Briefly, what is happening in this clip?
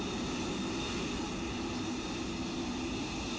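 Boeing 747-8F freighter's four GEnx turbofan engines running at taxi power as the jet pulls away: a loud, steady jet roar with a whining tone on top. The highest hiss slowly fades as the aircraft moves off.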